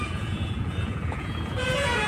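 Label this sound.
traffic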